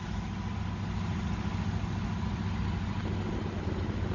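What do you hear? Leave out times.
De Havilland floatplane's engine heard from inside the cockpit, droning steadily through a landing on a river.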